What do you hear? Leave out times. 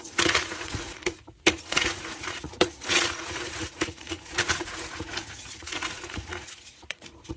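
Homemade calcium carbonate gym chalk blocks being crushed and crumbled in bare hands: a dense, continuous run of dry crunches and crackles. The run breaks off briefly a few times.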